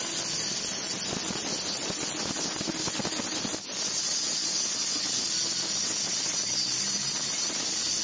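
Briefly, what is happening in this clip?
Handheld angle grinder with an abrasive disc grinding the steel blade of a kukri, a steady high-pitched grinding hiss of disc on steel. The level dips briefly a few times as the disc is lifted and moved along the blade.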